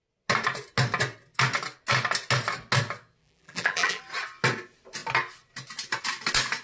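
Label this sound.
hammer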